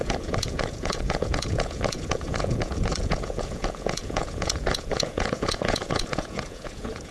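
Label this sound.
footsteps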